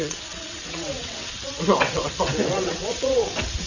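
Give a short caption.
Chopped meat and onions sizzling in a large round steel disc pan (discada) over a wood fire, a steady frying hiss. People are talking faintly in the background.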